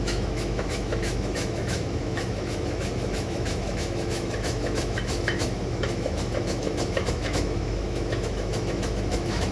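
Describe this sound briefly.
Steady low machine hum with scattered clicks, knocks and clatter of vegetable prep: a metal vegetable cutter and a peeler handled while carrots are cut and peeled.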